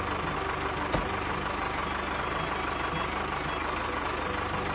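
Diesel tractor engine running steadily with an even low beat, and a single sharp click about a second in.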